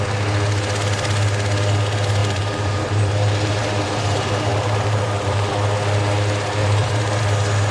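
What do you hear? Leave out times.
Aerospatiale AS332L1 Super Puma twin-turbine helicopter running on the ground with its rotors turning. It makes a loud, steady drone with a strong low hum under several steady whines.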